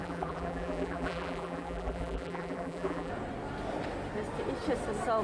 Кировоградская ул., влад, Москва, Россия - Buying greens at the market
Buying greens at the market. There are few people there because of the New Year's holidays.
8 January 2022, 16:00